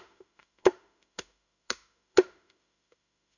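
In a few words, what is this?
axe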